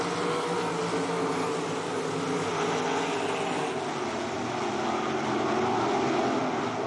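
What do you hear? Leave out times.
Pack of winged 305 sprint cars racing, several 305-cubic-inch V8 engines running hard together, their pitch rising and falling as they come off and back into the corners.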